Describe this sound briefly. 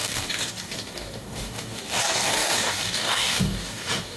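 Foil wrapper of a baseball card pack crinkling as it is handled and torn open.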